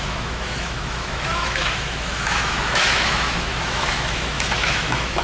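Ice hockey play: sharp clacks of sticks striking the puck, one right at the start and several more later on, and a brief hissing scrape of skates on the ice about two and a half seconds in, over spectators' voices and the rink's steady hum.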